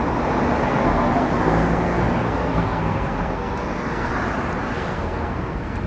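A road vehicle passing on a street: an even rumble of engine and tyre noise that swells about one and a half seconds in and then fades away.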